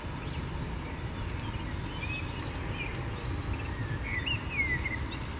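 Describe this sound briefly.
Outdoor ambience of small birds chirping in short scattered calls.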